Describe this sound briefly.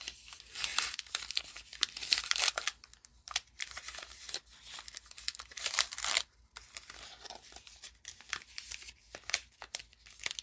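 Baseball card pack wrappers being torn open and crinkled, with the rustle and flick of cards being handled. The crackling comes in irregular bursts.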